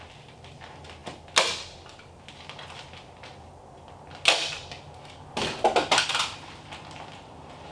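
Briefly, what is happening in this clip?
Hand staple gun firing staples through the kraft-paper facing of fiberglass floor insulation into wooden joists.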